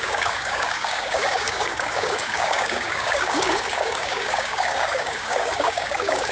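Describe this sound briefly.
Shallow river running over a rippling riffle of its bed, a steady babble of moving water.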